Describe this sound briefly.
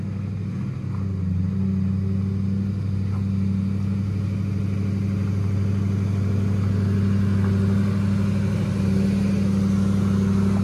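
Chevrolet Silverado 2500HD pickup's engine running at a steady low speed while it pulls a trailer loaded with a skid steer, growing a little louder as the truck passes.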